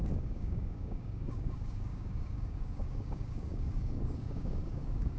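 Wind buffeting the microphone on a moving motorbike, a steady low rumble with road and engine noise beneath it.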